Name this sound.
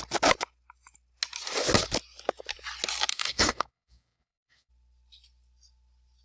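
headset microphone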